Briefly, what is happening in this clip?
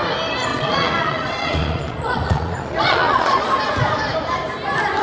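Volleyball play in a gymnasium hall: the ball struck and hitting the floor, with players calling out and spectators shouting and cheering, all with the hall's echo.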